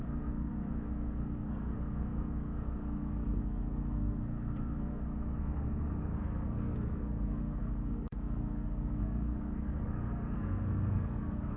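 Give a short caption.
Fire engine's motor running steadily while the truck stands parked, a steady low drone heard from inside the cab.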